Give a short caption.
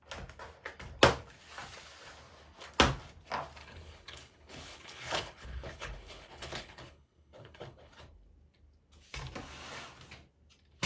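A cardboard rail-kit box and its steel server rack slide rails being handled.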